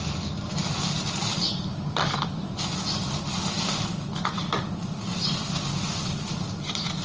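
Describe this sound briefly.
Plastic carry bag rustling and crinkling while green citrus fruits are lifted out and set into a plastic bowl, with a few short knocks as they land, over a steady low hum.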